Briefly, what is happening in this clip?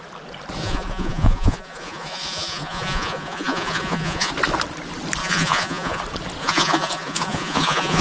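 Wind buffeting the microphone over the steady rush of a shallow river.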